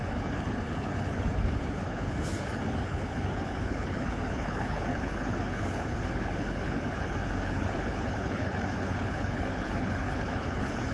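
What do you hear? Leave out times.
Truck engine running steadily, a low even hum with no change in speed.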